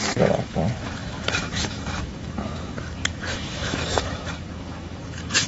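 Game-bird kebabs sizzling over charcoal, cut off abruptly under half a second in. Then faint scattered clicks and light scrapes of a metal skewer and a knife against a plate as the roast birds are slid off.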